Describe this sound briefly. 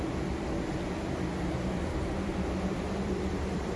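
A steady, low mechanical drone with a constant hum under it, unchanging and with no separate knocks or clicks.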